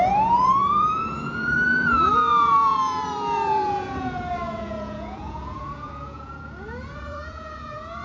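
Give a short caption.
Fire engine pulling away with loud engine and road noise.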